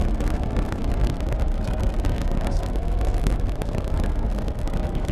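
Loud, steady rush of road and wind noise from a vehicle driving along a highway, with wind buffeting the microphone in quick gusts.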